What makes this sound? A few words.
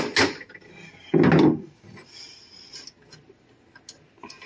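hammer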